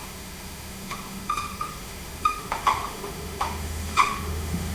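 Whiteboard marker squeaking against the board as a word is written: a string of short, high squeaks with a few light taps of the tip, over a low steady hum.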